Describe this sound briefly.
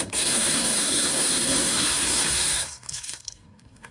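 Glue-pull dent puller being worked against a truck's quarter panel.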